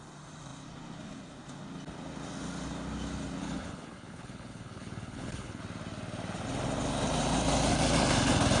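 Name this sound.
go-kart engine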